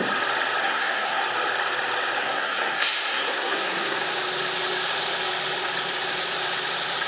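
Drum sander running while a thin guitar plate is sanded under its sandpaper-wrapped roller: a steady, even grinding hiss over a motor hum. The higher hiss changes slightly about three seconds in.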